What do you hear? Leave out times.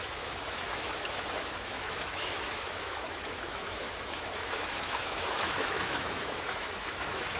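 Sea water washing and breaking along the shore in a steady hiss that swells now and then.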